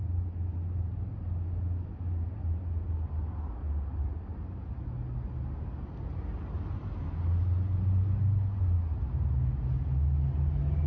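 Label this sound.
diesel locomotive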